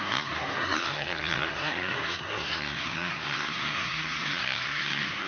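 Several motocross bike engines running hard together in a steady, dense buzz, with one engine's pitch rising and falling near the start as it revs.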